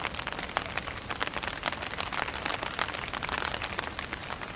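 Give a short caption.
Steady rain pattering, a dense even patter of drops.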